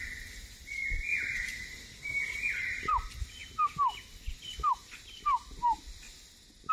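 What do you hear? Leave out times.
Wild animal alarm calls.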